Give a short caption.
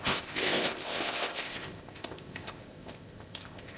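A packaging bag of white powder crinkling and rustling in three bursts as a spoon is dug into it and a spoonful is scooped out and tipped onto the dough.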